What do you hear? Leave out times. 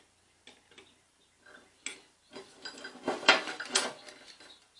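Metal parts of a frost-free hydrant's handle and lever linkage clinking, clanking and scraping as they are handled and worked apart on a saw table. The sounds are irregular handling noises.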